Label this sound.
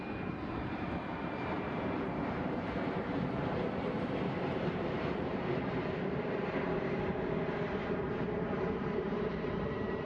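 engine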